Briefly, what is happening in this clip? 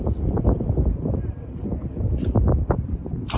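Wind buffeting the camera microphone in a steady low rumble.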